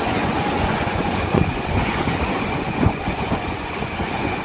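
Moscow Metro train rumbling through the station, heard from the passage leading to the platform, a steady low rumble with a thin high tone growing toward the end and a couple of short knocks.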